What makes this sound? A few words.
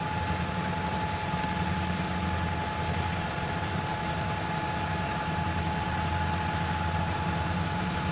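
diesel locomotive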